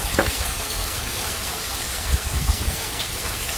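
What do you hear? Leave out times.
Water trickling and splashing in a backyard fish tank, steady throughout.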